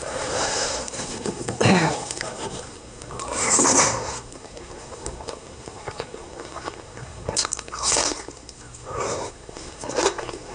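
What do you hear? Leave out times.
Close-up eating sounds: a person chewing and biting a mouthful of rice and pork trotter eaten by hand.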